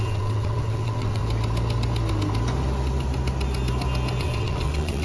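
Diesel engine of a JCB 3DX backhoe loader running hard under load as its front bucket pushes a stuck loaded truck, with a fast ticking clatter over a steady low drone. The engine note steps up a little about two and a half seconds in.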